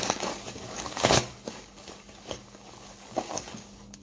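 Plastic air-cushion packing and a plastic zip bag crinkling and rustling as hands pull them apart, in uneven handfuls with a louder crackle about a second in.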